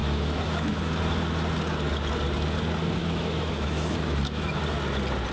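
Land Rover 4x4's engine running while driving off-road. The revs pick up slightly at the start and then hold steady.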